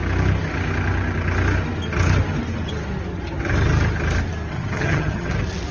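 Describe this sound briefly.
Motor-vehicle engine sound, running with a deep steady rumble and uneven surges of revving.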